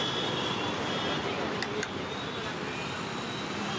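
Steady roadside traffic noise with voices in the background, and two sharp clicks in quick succession about one and a half seconds in.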